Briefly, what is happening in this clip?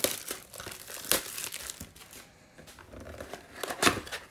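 Plastic shrink-wrap being slit and torn off a cardboard trading-card box: irregular crinkling and tearing with several sharp crackles.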